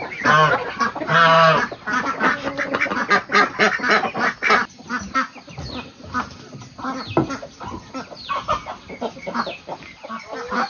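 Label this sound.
goose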